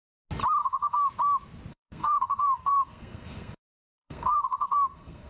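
Female zebra dove (perkutut) cooing: three bouts of rapid, staccato coos, four or five quick notes each at the same pitch. Each bout cuts off abruptly into silence, as in a looped call recording used to lure doves.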